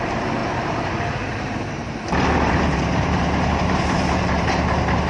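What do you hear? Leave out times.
Heavy diesel construction machinery running under load.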